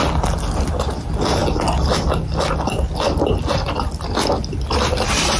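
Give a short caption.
A person biting into and chewing a sub sandwich layered with potato chips, close to the microphone: a run of small, irregular crunches.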